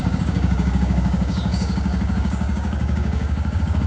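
Bajaj Maxima three-wheeler's single-cylinder engine running as it pulls away, a rapid low chugging that evens out after the first second or so.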